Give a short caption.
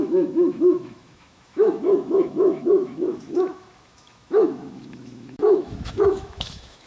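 A dog barking: two quick runs of about eight barks each.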